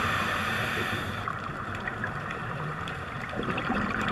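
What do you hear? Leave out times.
Scuba diver breathing through a regulator underwater.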